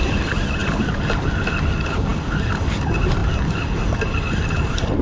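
Motorboat running steadily underway at trolling speed, with a faint steady whine and wind noise on the microphone.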